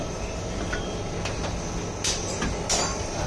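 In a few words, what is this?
metal tongs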